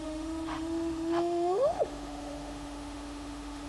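A long, low animal call that holds its pitch and slowly rises, then sweeps sharply upward and cuts off about two seconds in.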